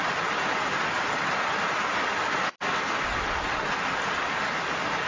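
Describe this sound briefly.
Steady rain falling, an even dense hiss.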